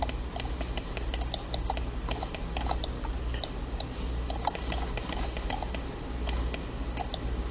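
Computer keyboard and mouse clicking at irregular intervals, a few clicks a second, over a steady low hum.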